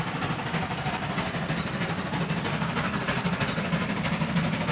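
Steam locomotive running, a steady dense mechanical noise without pauses.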